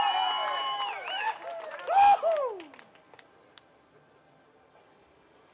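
Voices whooping and cheering for an award winner: a long held whoop, then a loud rising-and-falling one about one and a half seconds in. After that it drops to faint background noise.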